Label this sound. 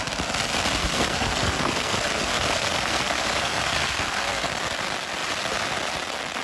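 firecracker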